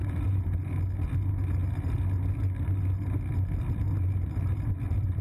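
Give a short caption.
Steady, loud low rumble of a moving bicycle picked up by a seat-post-mounted GoPro Hero 2 in its housing: road vibration and wind noise from riding along a paved path.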